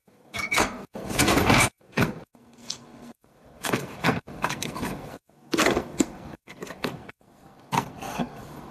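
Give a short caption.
A string of short household chore sounds, separate clicks, knocks and handling noises.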